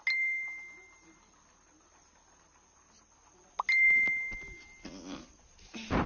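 A small bell rings three times, about three and a half seconds apart: each a clear ping that fades over about a second. Just before the last ring, a rumbling rustle hits the microphone.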